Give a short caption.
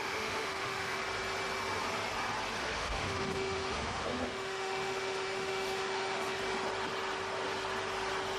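Canister vacuum cleaner running steadily, a constant rushing noise with a steady motor hum.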